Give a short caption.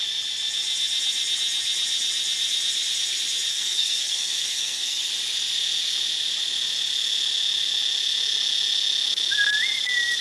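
Steady, high-pitched insect chorus buzzing continuously in dry woodland.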